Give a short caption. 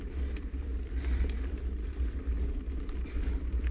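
Steady low rumble of wind buffeting the microphone and tyres rolling over rough concrete on a moving ride.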